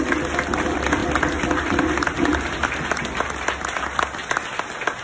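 Audience applauding, many hands clapping, the clapping thinning out and fading toward the end.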